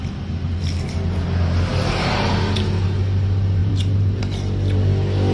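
A steady low rumble with a few light, sharp clinks and scrapes of a metal spoon against an enamel soup bowl as meatballs are scooped from the broth.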